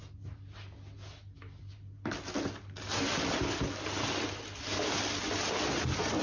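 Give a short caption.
Handling noises.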